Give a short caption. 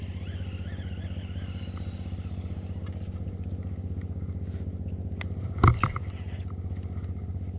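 Small boat engine running at a steady low idle, with a few sharp knocks.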